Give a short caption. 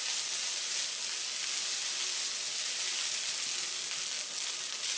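Fried rice with pork belly, egg and leek sizzling over medium heat in a non-stick frying pan, with a silicone spatula stirring and scraping it and making light ticks throughout.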